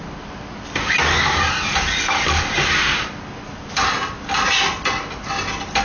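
Kitchen knife clattering and knocking on a glass cutting board and a plate: one sharp clatter about half a second in, then a rough scraping, and then short clusters of chopping strokes as onion is cut.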